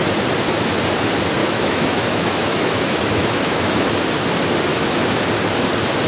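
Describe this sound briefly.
Steady rush of water tumbling over a small cascade on Havasu Creek.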